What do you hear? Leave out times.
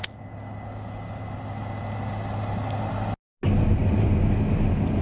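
Case IH combine harvester's diesel engine and threshing machinery running steadily while cutting wheat.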